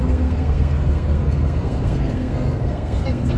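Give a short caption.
Scania DC9 230 five-cylinder diesel engine of a Scania L94UB city bus, heard from inside the passenger cabin, running steadily with its low drone.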